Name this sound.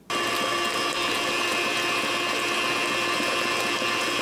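stand mixer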